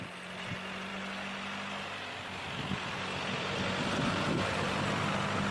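A car approaching along the road, its engine and tyre noise growing steadily louder as it draws near. A short sharp click comes near the end.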